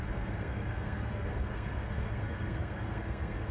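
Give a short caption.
CSX freight train rolling away on the rails: a steady rumble of wheels and cars.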